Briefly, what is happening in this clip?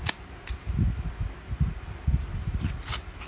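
Hands handling bare printed circuit boards and their plastic packaging: irregular crinkling and rustling with sharp clicks of the boards.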